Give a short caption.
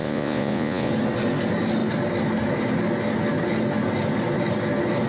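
Metal lathe running steadily, spinning a cast trunk guide on a ring mandrel during a facing cut, with an even mechanical hum and a few faint light ticks.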